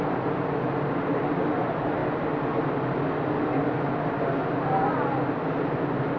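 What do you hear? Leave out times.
A steady background hum, an even drone with no sudden sounds.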